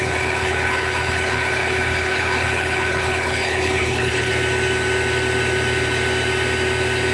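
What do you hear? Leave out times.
Fieldpiece vacuum pump running steadily with a constant hum, evacuating a refrigeration system through a half-inch hose on the compressor's low-side port; the micron gauge on the line stands near 2000 microns as the vacuum is pulled down.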